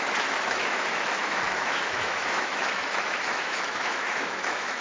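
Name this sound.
applause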